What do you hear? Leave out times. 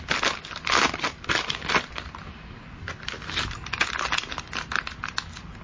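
Clear plastic packaging bags crinkling and rustling in irregular bursts as hands handle and unwrap motorcycle foot peg parts.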